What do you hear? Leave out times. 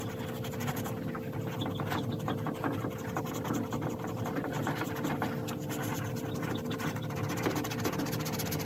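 A Saphir Gommadin rubber suede eraser rubbed back and forth over the suede of a handbag, a soft, continuous scratching that pauses briefly a few times. This is the eraser step of suede cleaning: the rubber lifts dirt and marks from the nap.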